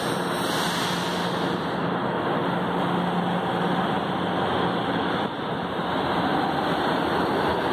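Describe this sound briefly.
A São Paulo Metro train pulling out of an underground station. It hums steadily while standing.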